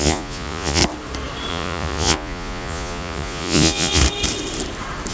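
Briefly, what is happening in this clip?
Hot oil in a steel frying pan sizzling and crackling as cubes of steamed egg mixture are dropped in to fry.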